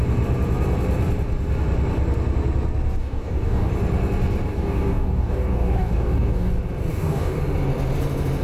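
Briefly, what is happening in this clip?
Cabin sound of a New Flyer D40-LF diesel city bus under way: engine and drivetrain running with a steady low rumble and road noise.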